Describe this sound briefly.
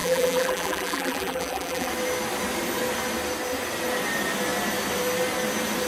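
Upright carpet shampooer's suction motor running steadily, with a constant hum over the airflow noise.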